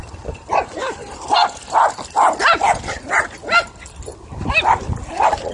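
Dog barking in a quick run of short barks, about two a second, with a brief pause near the four-second mark before a few more barks.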